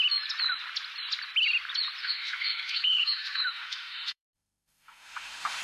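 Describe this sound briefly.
A chorus of rapid, repeated animal calls over a steady high trill.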